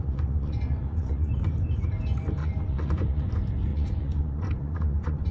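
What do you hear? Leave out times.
Hand tool working fairing fasteners loose on a Kawasaki ZX-10R sport bike: scattered light clicks and taps, over a steady low rumble.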